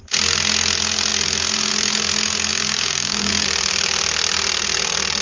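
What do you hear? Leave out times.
Cordless impact wrench hammering on a rusted, torch-heated U-bolt nut on a leaf spring, breaking it loose.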